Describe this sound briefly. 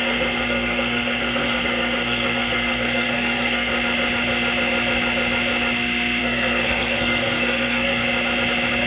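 Seagate ST-212 MFM hard drive running with its lid off: the platter spins with a steady hum and whine while the stepper-driven head arm seeks back and forth continuously. The drive is damaged and can no longer store data, but it still seeks.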